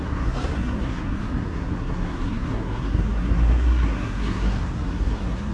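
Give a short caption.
Rainy city street ambience: road traffic with tyres hissing on wet tarmac, and wind on the microphone adding a low rumble that swells several times.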